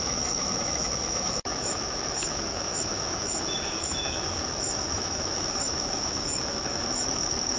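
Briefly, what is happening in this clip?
Insects trilling in a steady high drone.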